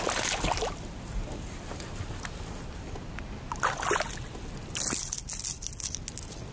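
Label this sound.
fish splashing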